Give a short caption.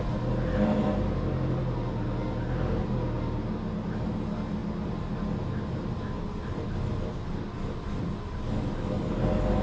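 Twin-turbo Subaru Forester's flat-four engine running.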